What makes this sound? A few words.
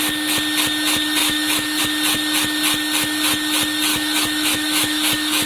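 vacuum cleaner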